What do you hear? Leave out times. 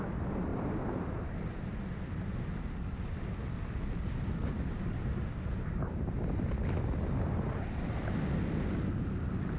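Airflow buffeting the microphone of a wing-mounted action camera on a hang glider in flight.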